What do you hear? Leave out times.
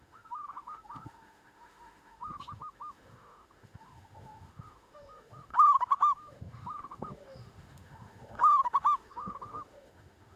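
Zebra dove (perkutut) cooing.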